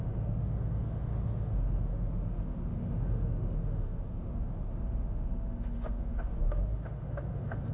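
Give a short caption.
Scania P410 truck's diesel engine running steadily, heard from inside the cab, its pitch shifting now and then with road speed.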